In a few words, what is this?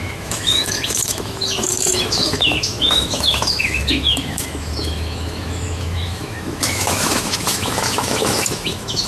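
rustling undergrowth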